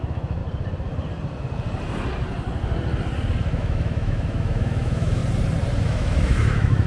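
Motorbike engine running steadily while riding, a low pulsing rumble that grows louder in the second half.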